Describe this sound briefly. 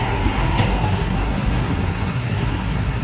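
A vehicle in motion.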